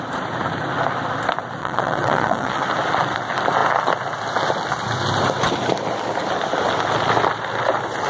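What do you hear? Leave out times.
Toyota Tacoma pickup rolling slowly over loose gravel.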